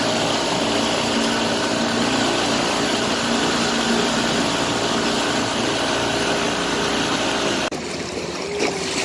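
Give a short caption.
A motorboat's engine running steadily, with wind and water rushing past, over several cut-together clips. In the last clip a helicopter flies overhead.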